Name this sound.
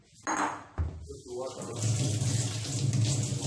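water tap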